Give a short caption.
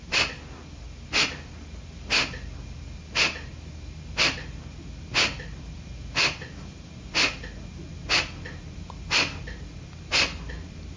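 Kapalabhati breathing.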